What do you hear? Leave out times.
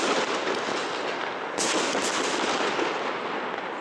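Fireworks going off in a dense barrage.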